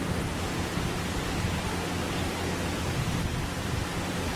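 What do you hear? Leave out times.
Steady background hiss with a faint low hum underneath, unchanging throughout, ending in a sharp click.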